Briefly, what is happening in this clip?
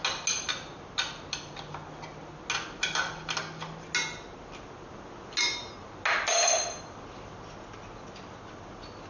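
Hand tools working on the turbo hardware of a Toyota 2JZ engine.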